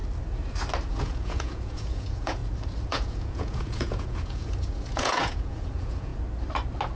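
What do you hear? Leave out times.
Hands working succulents into a small pot and pushing in fixing pins.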